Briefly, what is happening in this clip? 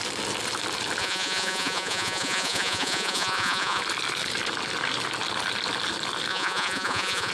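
Battered vegetables deep-frying in a small pot of hot oil.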